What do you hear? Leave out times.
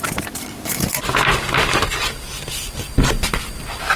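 Cardstock pages being scored and folded in half, with a bone folder rubbed along the creases: an uneven run of paper rustles, scrapes and light taps.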